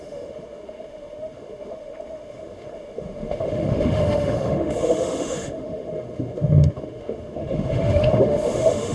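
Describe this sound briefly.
Scuba breathing through a regulator, heard muffled through an underwater camera housing.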